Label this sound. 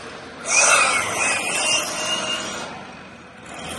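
blower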